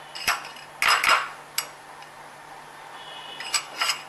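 A metal spoon clinking against a small glass bowl of besan batter while a skewer is coated: a few sharp separate clinks, the loudest pair about a second in and a short ringing cluster near the end.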